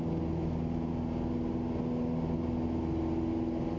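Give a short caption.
Piper Cherokee's engine and propeller running steadily at takeoff power, heard inside the cabin.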